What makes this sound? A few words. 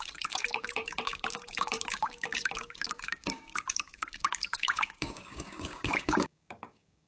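water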